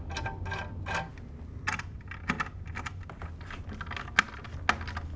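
A 4 mm Allen driver making sharp, irregular metallic clicks and ticks as it turns M6 flange-head bolts into an aluminium skid plate and its bracket.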